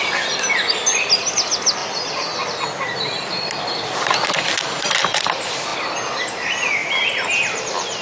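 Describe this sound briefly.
Small birds chirping and trilling in the treetops.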